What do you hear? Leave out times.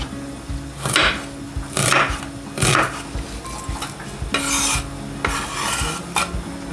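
Knife work on a wooden cutting board.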